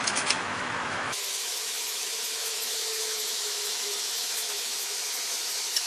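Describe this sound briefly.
Steady background hiss.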